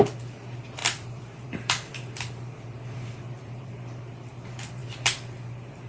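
QiYi 3x3 puzzle cube being scrambled: a handful of sharp plastic clicks at uneven intervals as its layers are twisted, the loudest about a third of half a second in, over a faint steady low hum.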